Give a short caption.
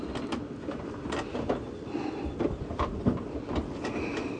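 Gloved hands handling and routing electrical wiring, with scattered light clicks and rustle of wire and plastic.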